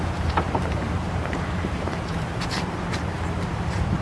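Steady low rumble of wind on the microphone, with a few faint clicks.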